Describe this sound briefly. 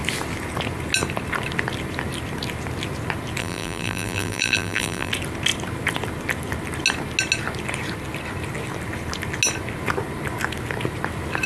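A cat eating raw salmon off a ceramic plate: quiet chewing, with the metal barrel tag on its collar clinking sharply against the plate at irregular moments, sometimes two or three clinks close together.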